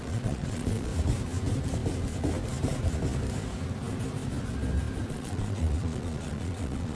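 A red colouring pen scratching quickly back and forth on paper as a drawing is coloured in, faint and continuous.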